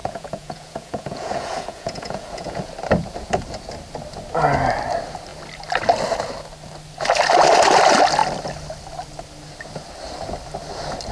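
Water splashing as a largemouth bass is released over the side of a small boat. The loudest part is a splash about seven seconds in, lasting about a second, as the fish swims off. Light knocks against the boat come earlier.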